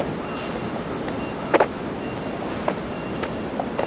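Steady outdoor hiss of wind and distant city traffic, with a few sharp taps roughly a second apart: footsteps on stone paving.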